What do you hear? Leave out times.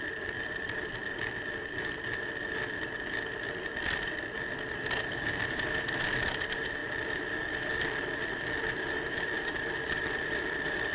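Steady high-pitched whine over rushing road and wind noise, with small rattles, recorded by a cheap action camera riding on a moving bike. The noise grows slowly louder through the ride.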